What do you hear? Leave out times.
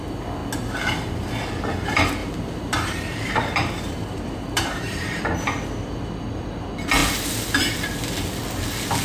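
Oil sizzling under a green gram dosa on a hot dosa pan, with a spatula scraping and tapping against the pan in scattered strokes, a few of them sharp and loud.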